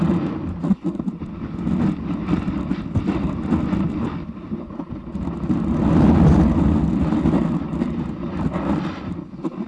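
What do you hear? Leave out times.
Snowboard sliding and carving over snow, a loud low scraping rumble carried straight into the board-mounted camera, with wind on the microphone.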